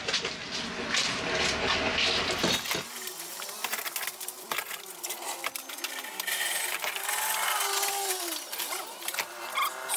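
Clay bricks being set down and stacked by hand on a van floor: repeated sharp clinks and knocks of brick on brick, the loudest right at the start.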